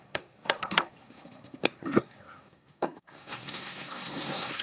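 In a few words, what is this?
tools, water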